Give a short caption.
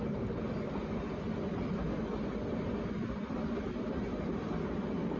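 Manx Electric Railway tramcar running along the line, heard from on board: a steady rumble of wheels on the rails, with a faint steady hum under it.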